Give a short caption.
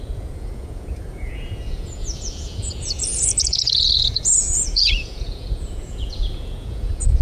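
Songbirds singing.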